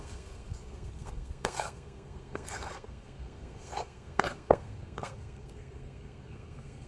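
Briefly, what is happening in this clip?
Metal spoon clinking and scraping against a ceramic plate while scooping up rice, in bursts of quick clicks with short pauses between.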